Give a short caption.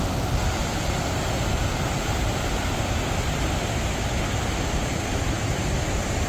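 Steady rushing outdoor noise: wind on the microphone, with an uneven low rumble under an even hiss.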